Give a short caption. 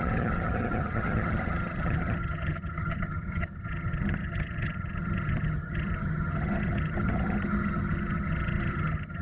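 Vespa scooter engine running hard off-road, its pitch rising and falling again and again with throttle and gear changes, with frequent short knocks over rough ground.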